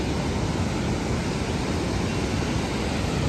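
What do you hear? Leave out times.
A mountain river rushing over rocks: a loud, steady roar of water.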